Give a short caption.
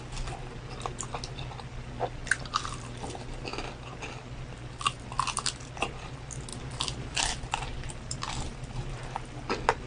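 Close-up chewing and biting of crispy McDonald's fried chicken, with crunching of the breaded skin and wet mouth sounds.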